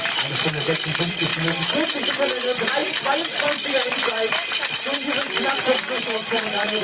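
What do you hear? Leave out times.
A small group of spectators clapping steadily and continuously.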